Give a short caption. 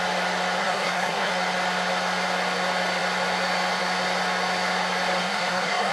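Hair dryer blowing steadily, with a low hum under the rush of air.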